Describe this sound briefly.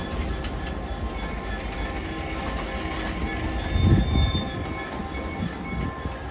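Class 66 diesel locomotive, with its two-stroke V12 engine, running on the track.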